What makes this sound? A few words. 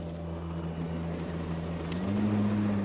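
lawn mower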